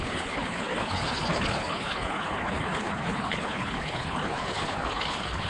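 Mountain bike tyres rolling steadily over a wet, leaf-covered path, with wind rumbling on the microphone and a few light clicks.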